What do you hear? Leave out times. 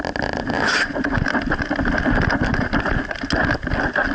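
Scraping, rubbing and knocking from a camera worn on a Springer Spaniel puppy's collar as she moves about and noses in the snow, broken by a few short quiet pauses when she stops.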